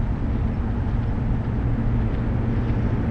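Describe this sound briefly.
Hoofbeats of an Arabian mare cantering on soft dirt arena footing, over a steady low rumble.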